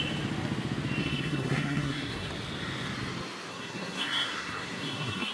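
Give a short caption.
Road traffic: a steady rumble of passing cars and motorbikes, with a few brief high clinks over it.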